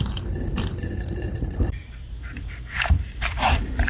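Water trickling from a tube into the bottom of a plastic seed tray, filling it beneath a foam plug tray; the flow stops about two seconds in. Near the end come a few short scuffs and knocks as the foam tray is handled.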